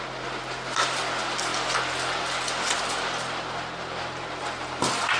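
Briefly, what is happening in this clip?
A tarot deck being handled and shuffled: a few scattered soft clicks and taps of cards over a steady background hiss.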